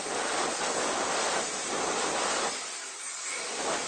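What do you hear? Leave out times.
Large angle grinder with a diamond disc grinding the granite countertop along the edge of the sink cutout: a loud, steady grinding hiss with brief dips as the disc is eased off the stone.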